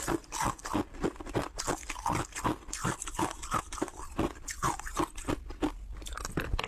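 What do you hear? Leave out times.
Hard, clear ice cubes being bitten off a frozen block and crunched between the teeth.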